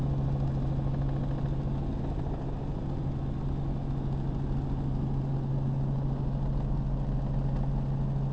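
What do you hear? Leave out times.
Helicopter cabin noise in cruising flight: the steady drone of the engine and rotor, dominated by a strong, even low hum.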